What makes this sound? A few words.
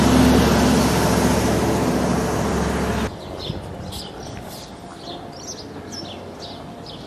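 vehicle engine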